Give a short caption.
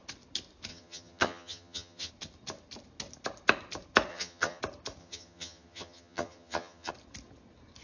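A large kitchen knife chopping diced mango finely on a wooden cutting board.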